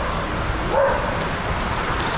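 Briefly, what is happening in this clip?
A dog barking.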